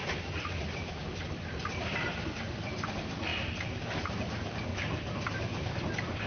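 Wet-wipe folding and packing machine running: a steady low hum with frequent clicks and short hisses from its moving parts.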